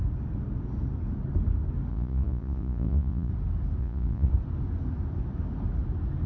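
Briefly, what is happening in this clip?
Road and tyre noise of a car driving on a highway, heard inside the cabin as a steady low rumble.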